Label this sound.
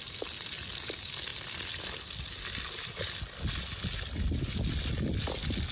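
frying pork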